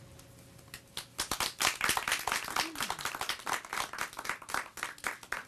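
Audience applauding with hand claps. The clapping starts about a second in and dies away about a second before the end.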